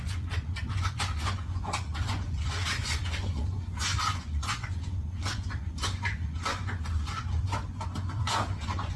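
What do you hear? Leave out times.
Dishes being handled and scrubbed with rubber-gloved hands: scattered knocks, clinks and rubbing strokes over a steady low hum.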